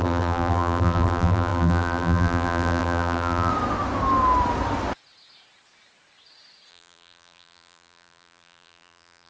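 A distant siren wailing slowly up and down over a steady low outdoor rumble. It cuts off suddenly about four and a half seconds in, leaving near silence.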